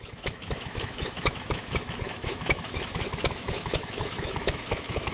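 Vintage stationary engine running slowly, fading in at the start, with a low rumble and sharp, uneven firing beats several times a second.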